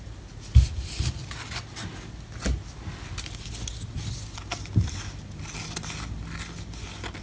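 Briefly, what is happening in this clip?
Stack of cardboard baseball cards being flipped through by hand, cards slid one at a time across the stack: faint, scattered clicks and rustles of card stock, with a couple of soft knocks, over a faint low hum.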